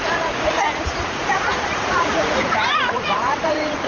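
Muddy floodwater rushing steadily around people wading through it, with high-pitched shouting voices of children over the top, loudest about three seconds in.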